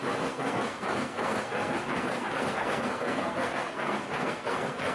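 Steam locomotives working hard on a heavy freight train, their exhaust beats coming as a fast, even chuffing of about four beats a second over a steady hiss of steam.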